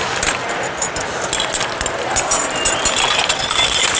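Metal horse bit with chains, a chain mouthpiece and its curb chain, jingling and clinking irregularly as it is picked up and handled, busier in the second half.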